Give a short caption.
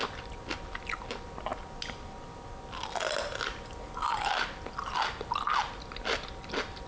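Close-miked eating of crunchy food: a person biting and chewing with rapid sharp crunches, in several bouts with quieter gaps between them. A faint steady hum sits underneath.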